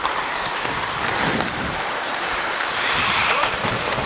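Ice skate blades scraping and carving the ice with each stride, with a few sharp clicks near the start and about a second in.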